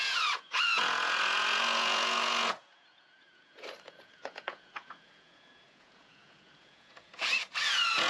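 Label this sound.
power drill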